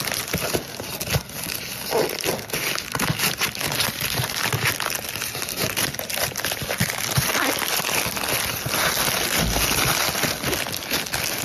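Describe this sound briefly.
Plastic courier mailer being torn open and crinkled by hand.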